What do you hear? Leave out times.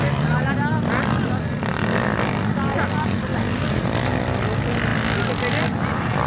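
Several small underbone motocross bikes racing on a dirt track, their engines revving up and down as they pass and pull away, mixed with spectators' voices.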